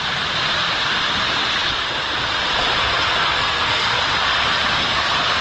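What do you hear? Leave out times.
Steady rush of a small waterfall and creek echoing in a narrow rock slot canyon.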